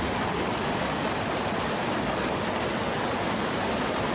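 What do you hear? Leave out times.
Rocky forest stream rushing and splashing over boulders in small cascades, a steady even rush of water.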